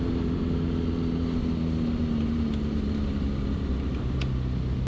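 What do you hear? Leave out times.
Motorcycle engine running on the road over a constant low rumble.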